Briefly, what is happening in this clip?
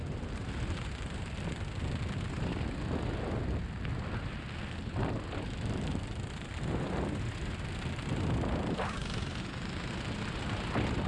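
Wind buffeting the camera's microphone during a descent under an open parachute canopy: a steady low wind noise broken by frequent irregular gusts.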